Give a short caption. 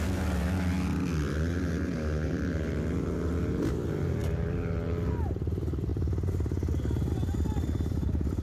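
Dirt bike engines running close by, idling and being revved.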